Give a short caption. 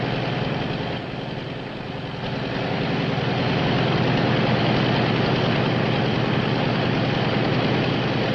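Radial piston engines of a twin-engine propeller airliner running on the ground, a dense throbbing drone.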